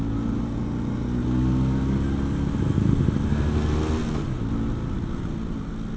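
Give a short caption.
1985 Vespa P150S's single-cylinder two-stroke engine running under way, mixed with wind and traffic.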